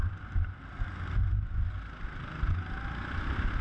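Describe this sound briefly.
Go-kart engine running at racing speed, its pitch rising and falling as the kart brakes and accelerates through the corners, over a heavy, choppy low rumble.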